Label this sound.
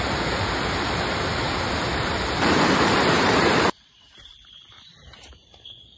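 stream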